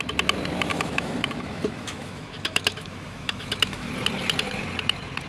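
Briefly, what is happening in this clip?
Hand chisels and gouges cutting into a carved wooden relief: irregular sharp clicks and taps of steel tools on wood, some in quick runs. A steady low rumble runs behind them.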